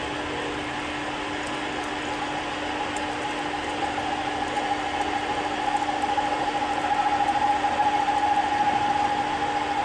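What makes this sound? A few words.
lathe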